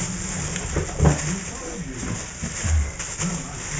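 Plastic bag crinkling and rustling steadily as a game hen is shaken inside it in seasoned flour, with a few soft thuds.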